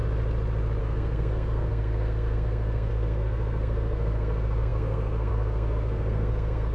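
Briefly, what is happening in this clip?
Two-seat light aircraft's piston engine and propeller running at low power, heard from inside the cabin as a steady drone.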